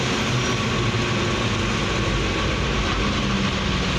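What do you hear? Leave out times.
A truck's diesel engine running at low speed, heard from inside the cab.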